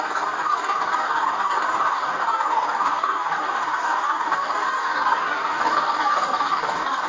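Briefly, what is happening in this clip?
Bachmann OO-gauge class 20 model diesel locomotive running along the track hauling wagons: a steady motor and wheel running noise that grows slightly louder as it approaches.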